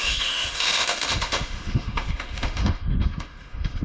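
Electric motor of a Team Associated DR10M drag car whining as the car accelerates on a half-throttle pass, its pitch rising. The whine dies away about a second in, and a run of short clicks and knocks follows as the car comes to a stop.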